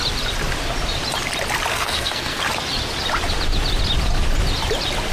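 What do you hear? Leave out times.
Gusty wind buffeting the microphone in uneven swells, over small waves lapping against a rocky lakeshore.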